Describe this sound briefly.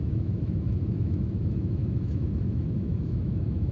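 Jet airliner engines and airframe heard from inside the cabin as a steady low rumble while the plane moves on the ground.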